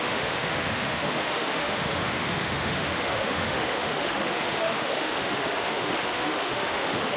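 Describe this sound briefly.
Tortum Waterfall and the river below it: a loud, steady rush of falling and running water, unchanging throughout.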